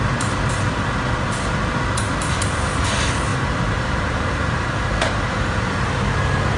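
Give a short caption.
Steady hum of a BEE B23 vacuum ironing table's suction fan.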